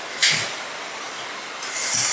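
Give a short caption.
About six short scraping sounds at uneven intervals.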